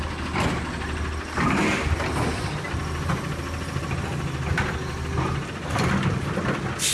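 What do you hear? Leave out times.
Diesel engine of an automated side-loader garbage truck running steadily, with several short hisses and clunks from its air brakes and lifting arm as it picks up and empties a curbside cart.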